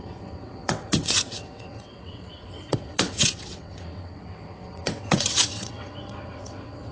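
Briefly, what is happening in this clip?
Green bamboo being worked by hand.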